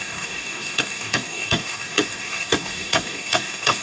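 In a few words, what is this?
tool strikes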